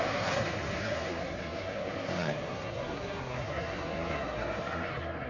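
Two cars accelerating flat out from a standing start down a runway, engines rising in pitch and dropping at the gear changes about half a second in and again about two seconds in, then holding high as the cars pull away.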